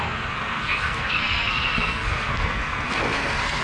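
Steady outdoor wind noise on the microphone while a hooked largemouth bass is reeled in, with a brief fine whirring a little over a second in, typical of a baitcasting reel being cranked.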